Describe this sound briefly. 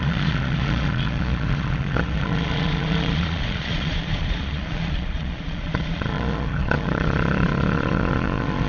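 Honda XRE 300's single-cylinder four-stroke engine running under way, its note rising and falling with the throttle.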